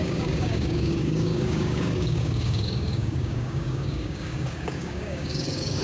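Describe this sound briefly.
Steady low rumble of road traffic, with voices in the background.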